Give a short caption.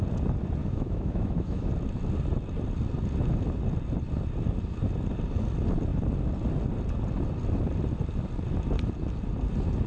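Wind buffeting the microphone of a bicycle-mounted camera while riding along an asphalt street, a dense steady rumble.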